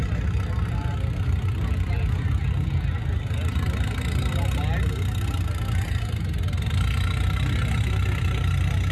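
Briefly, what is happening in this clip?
Rock-crawler buggy's engine running at a low idle while the buggy crawls over a rock ledge.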